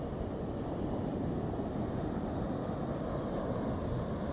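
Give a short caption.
Sea surf breaking on a sandy beach: a steady rush of waves, with water washing up over the sand.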